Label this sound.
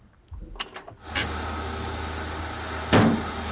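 electric winch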